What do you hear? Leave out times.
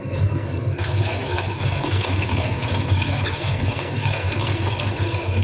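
Stainless steel wire whisk beating a batter of egg, oil and sugar in a stainless steel bowl.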